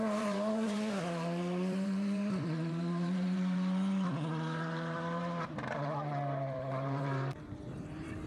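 Rally car engine running hard. Its pitch shifts in sudden steps several times, then it falls away sharply near the end.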